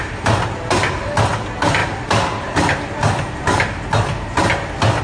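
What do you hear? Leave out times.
MECO MEC 55 Basic CNC slotting machine cutting a keyway in a bore.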